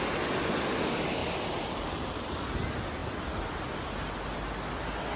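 Waterfall pouring down with heavy force: a loud, steady rush of falling water.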